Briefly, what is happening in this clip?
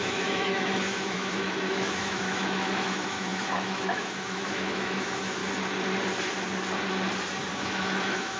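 SWAFM 1050 automatic thermal film laminating machine running: a steady mechanical hum and whirr.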